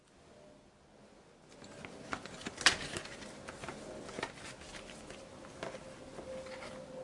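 Paper instruction leaflet rustling and crinkling as it is handled and folded, with light knocks of a cardboard box. It starts about one and a half seconds in, with the sharpest crackle about three seconds in, over a faint steady hum.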